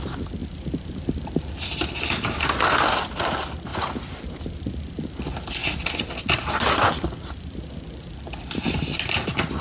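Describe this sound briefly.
Paper pages of a spiral-bound notebook being turned by hand.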